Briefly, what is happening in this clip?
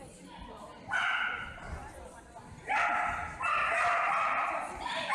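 A dog barking and yapping almost without pause, high-pitched and excited, with a couple of short breaks.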